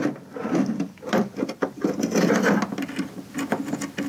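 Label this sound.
handling noise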